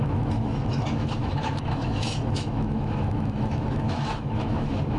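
A farm machine's engine running steadily at a constant speed, heard from inside its cab, with brief high hisses about two seconds in and again around four seconds.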